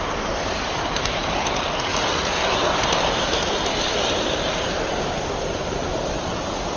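Garden-scale model train running along its track, heard from a camera riding on it: a steady rolling rumble and hiss with a few faint clicks.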